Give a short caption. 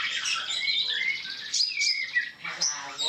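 Young white-rumped shama, about six weeks old, singing a long unbroken run of varied whistles, chattering notes and quick pitch glides.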